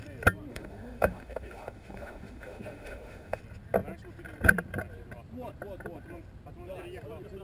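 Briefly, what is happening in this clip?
Indistinct voices of people talking on an open field, with a handful of sharp knocks scattered through.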